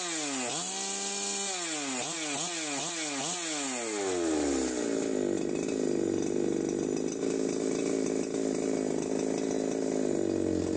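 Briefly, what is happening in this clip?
Ported Holzfforma G372XP two-stroke chainsaw running unloaded.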